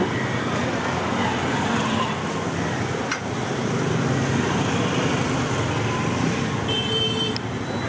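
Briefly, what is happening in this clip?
Busy street traffic noise with car horns.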